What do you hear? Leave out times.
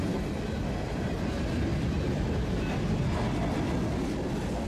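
Freight train's covered hopper cars rolling past: a steady rumble of steel wheels on rail, with occasional clicks as the wheels cross rail joints.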